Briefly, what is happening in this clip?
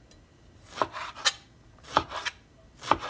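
Knife slicing a thawed mahi-mahi fillet into thin slices on a cutting board.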